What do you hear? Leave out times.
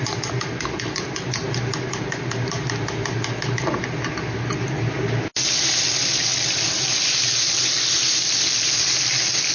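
A steady hum and rushing noise.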